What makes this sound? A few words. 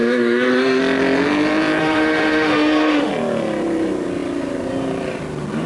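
race car engine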